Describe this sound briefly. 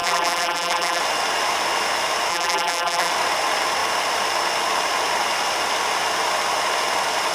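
Home-movie film projector running: a steady, unbroken mechanical whir.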